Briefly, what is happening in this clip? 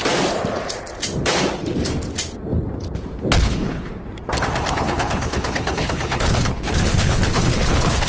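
Automatic gunfire for a staged jungle firefight: rapid machine-gun bursts and shots overlapping almost without a break, with a few short lulls.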